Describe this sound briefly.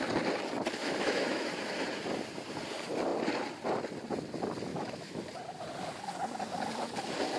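Skiing or snowboarding downhill on packed snow: a continuous rough scraping hiss of edges sliding over the snow, rising and falling in level, with wind on the microphone.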